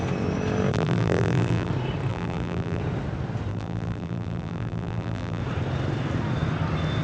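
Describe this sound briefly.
Steady hum of street traffic, a low rumble of passing vehicles.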